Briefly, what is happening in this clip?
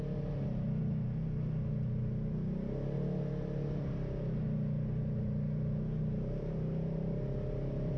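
Polaris RZR side-by-side engine running at low trail speed, heard from inside the cab.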